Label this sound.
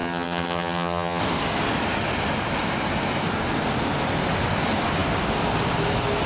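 siren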